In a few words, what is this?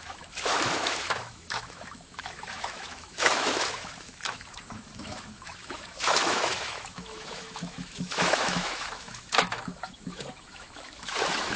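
water splashing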